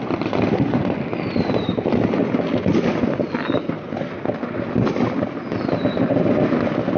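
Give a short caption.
Many fireworks going off at once across a city skyline: a continuous rumble of overlapping distant bangs and crackle.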